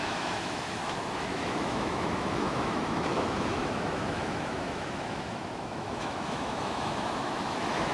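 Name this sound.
ocean surf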